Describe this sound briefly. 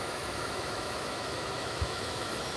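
Air ambulance helicopter's twin turbine engines starting up: a high whine that climbs steadily in pitch as the engines spool up, over a steady rush that grows gradually louder.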